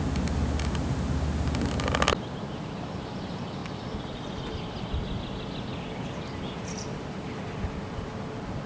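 Outdoor ambience: a low rumble that ends suddenly after a short burst of crackling about two seconds in, then a quieter background with faint high chirps.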